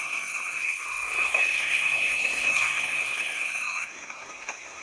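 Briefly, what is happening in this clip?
Forest ambience.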